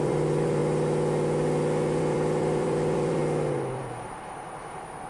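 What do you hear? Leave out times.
2004 Nissan Titan's V8 through JBA long-tube headers and an aftermarket muffler, heard inside the cab under hard acceleration: a loud, deep exhaust note climbs steadily in pitch.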